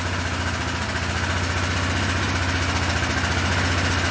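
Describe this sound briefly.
Yamaha Grizzly 660 ATV's single-cylinder four-stroke engine idling steadily.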